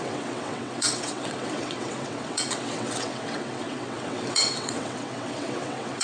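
A metal spoon clinking against a bowl four times, about every one and a half seconds, as raw chicken pieces are stirred in a wet vinegar-and-oil marinade, over a steady low background hum.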